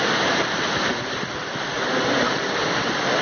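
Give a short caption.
Steady crowd noise from a large church congregation: an even rush with no single voice or tune standing out.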